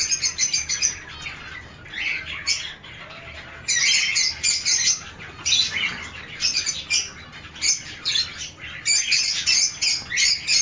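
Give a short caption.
Fischer's lovebirds chattering.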